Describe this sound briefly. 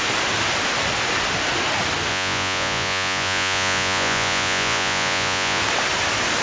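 Steady wash of gentle surf breaking on a sandy beach, with a faint murmur of distant voices.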